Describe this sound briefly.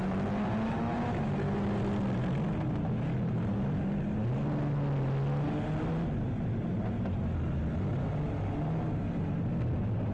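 Several junk-rally cars' engines running and revving hard together, their pitches rising and falling as they race around the track; very loud throughout.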